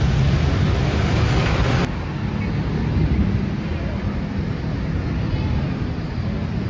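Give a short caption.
Road traffic on a busy city avenue: cars and vans passing, with a continuous low rumble.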